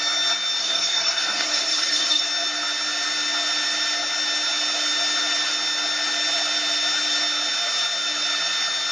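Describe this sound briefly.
CNC wood lathe's router spindle running with a steady high-pitched whine while it cuts into a turning wooden column blank, over a rushing noise of the cut.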